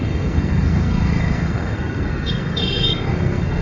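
Steady low hum of passing road traffic, with a vehicle horn giving two short high toots in quick succession about two and a half to three seconds in.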